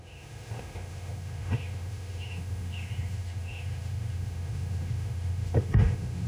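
A cooler lid shuts with a single loud thud about five and a half seconds in, over a steady low background hum with faint birds chirping.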